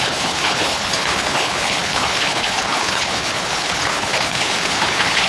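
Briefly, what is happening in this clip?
Heavy hail and rain pelting down: a dense, steady hiss of rain with countless small clicks of hailstones striking the ground, and now and then a sharper knock.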